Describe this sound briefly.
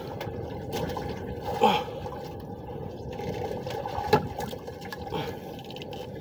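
Sea water sloshing and splashing against the hull of a small outrigger boat, with a few scattered knocks.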